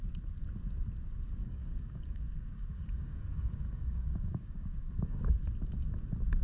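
Wind buffeting the microphone as a steady low rumble, with a few light clicks and knocks.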